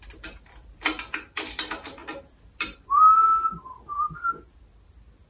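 A man whistling a few short notes, after light metal clicks and taps from a steel tube being turned and set in a tube notcher.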